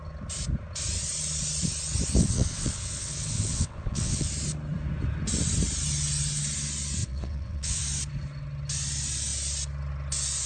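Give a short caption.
Airless paint spray gun spraying black paint onto a metal wheelbarrow, a hiss that starts and stops over and over as the trigger is pulled and released. A low steady hum runs under the later bursts.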